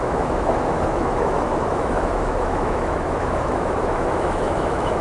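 Flowing river water rushing steadily, an even hiss with no breaks.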